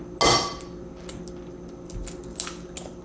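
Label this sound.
egg cracking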